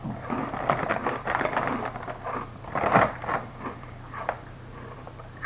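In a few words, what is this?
chip chewing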